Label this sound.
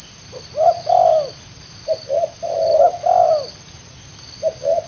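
dove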